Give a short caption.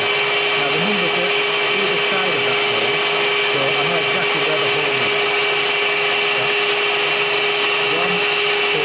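Epple FM50 milling machine running steadily, a constant whine over a hum from its motor and spindle, with scattered light ticks and scrapes.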